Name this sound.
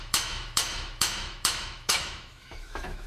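hammer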